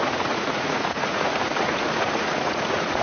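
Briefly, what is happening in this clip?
Graupel (snow pellets) falling on the fabric of a Bereg UP-5 tent and the surrounding ground: a steady, dense hiss made of countless tiny ticks.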